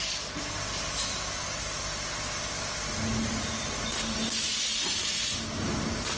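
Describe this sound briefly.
A handheld automatic cable tie gun and its feed system tying nylon cable ties around a bundle.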